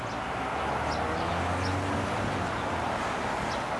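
A motor vehicle driving past, its low engine rumble swelling to a peak about two seconds in and then slowly fading.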